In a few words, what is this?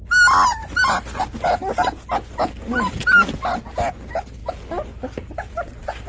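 puppy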